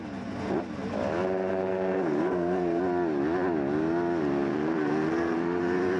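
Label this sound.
motorcycle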